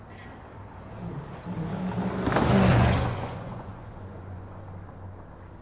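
A motor vehicle driving past close by: its engine hum and tyre noise swell to a peak about two and a half seconds in, then fade away.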